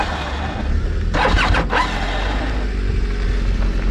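Vehicle engine running at idle, a steady low rumble, with a sharp click at the start and a brief louder burst of sound about one and a half seconds in.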